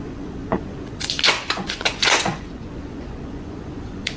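A second-generation Apple Pencil is handled against an iPad Air and set onto its magnetic side edge, making sharp plastic-and-glass clicks and taps. There is a single tick, then a quick run of loud clicks starting about a second in, and one more sharp click near the end.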